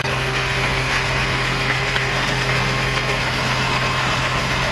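Steady mechanical drone of shipboard machinery with a constant low hum, running evenly without change.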